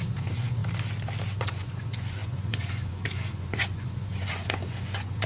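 White plastic spoon stirring a thick, wet fish-bait paste of pellets, egg and margarine in a plastic bowl: irregular scraping strokes against the bowl, over a steady low hum.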